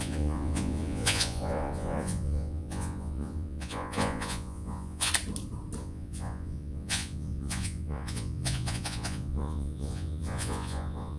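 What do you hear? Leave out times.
Plastic candy wrappers crinkling and crackling as hands move and handle wrapped sweets.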